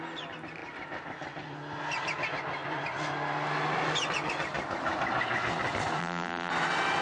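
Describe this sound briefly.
Mitsubishi Lancer Evolution X rally car's turbocharged four-cylinder engine revving hard and growing steadily louder as the car approaches at speed. A few sharp cracks cut through the engine note.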